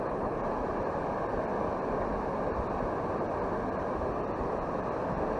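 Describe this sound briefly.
Steady rushing noise of wind and river water, even, with no separate sounds standing out.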